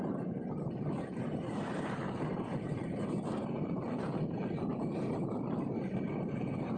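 Steady rush of wind buffeting the microphone on a moving motorbike, with the bike's engine and road noise underneath.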